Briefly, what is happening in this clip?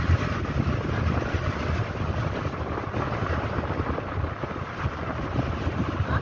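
Wind buffeting the phone's microphone over choppy sea water: a steady rushing noise with an uneven low rumble.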